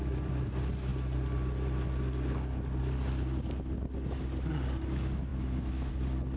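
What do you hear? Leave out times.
Small fishing boat's motor running at a steady speed under way, an even low hum, with wind buffeting the microphone.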